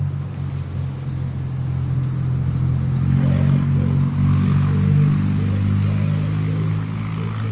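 A steady low hum, with a pigeon cooing repeatedly from about three and a half seconds in.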